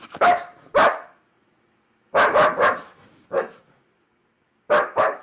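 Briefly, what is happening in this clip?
Boxer-type dog giving playful, excited barks.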